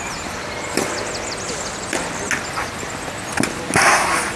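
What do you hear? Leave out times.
Tennis balls struck by rackets in a rally.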